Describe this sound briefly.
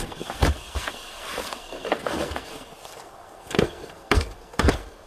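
Handling sounds of folding down the rear seats of a Land Rover Defender 110 and laying a camping mattress over them: clunks and clicks of seat backs and latches.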